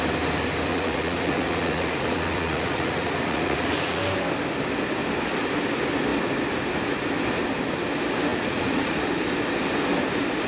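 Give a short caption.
X 2800 diesel railcar running through a tunnel: the steady noise of wheels on rail and engine, reflected back by the tunnel walls.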